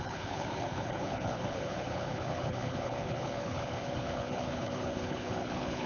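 City street traffic: a steady din of vehicle engines running and passing, with engine tones that drift slightly lower in pitch partway through.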